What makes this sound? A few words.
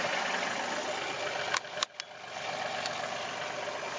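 tractor engine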